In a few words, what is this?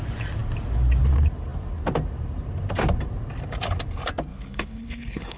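pickup truck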